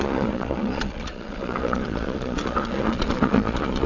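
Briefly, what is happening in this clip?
Electric mountain bike descending a dirt singletrack, heard from a handlebar-mounted camera.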